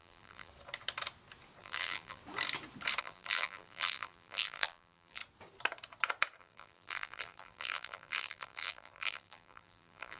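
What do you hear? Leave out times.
Socket ratchet clicking in quick runs as the ignition coil bolts are run down and tightened, with brief pauses between runs.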